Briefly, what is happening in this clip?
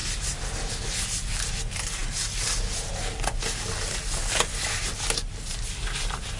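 Crinkling and rubbing of a thin disposable examination glove as it is pulled on over the fingers and the gloved hands are rubbed together, with many small crackles and snaps throughout.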